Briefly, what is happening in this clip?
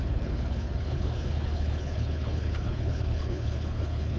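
LeeBoy 8515B asphalt paver's diesel engine running steadily at close range, a strong low drone.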